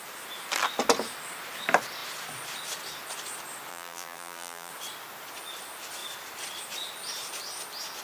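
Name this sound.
pruning shears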